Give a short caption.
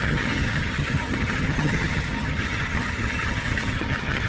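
Wind noise fluttering on the microphone over the steady rolling of a Specialized Epic mountain bike's tyres on a dry dirt singletrack.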